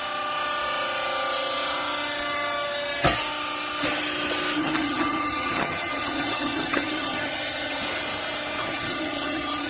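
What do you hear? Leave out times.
Vertical hydraulic clothing baler's electric motor and hydraulic pump running with a steady hum.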